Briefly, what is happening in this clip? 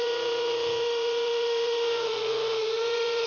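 Makita XPH07 18V brushless hammer drill drilling into hard concrete in hammer mode with a 3/8-inch masonry bit, a steady high buzz from the hammer action.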